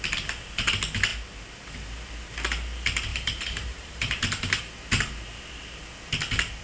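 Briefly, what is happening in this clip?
Computer keyboard typing in quick runs of keystrokes.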